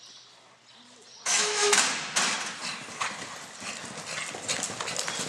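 A sudden loud clatter about a second in, then the dense, uneven hoofbeats of horses and a calf galloping on arena dirt.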